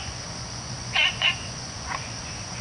Taomi Ln., Puli Township - Frogs chirping
Frogs chirping, Ecological pool
Zoom H2n MS+XY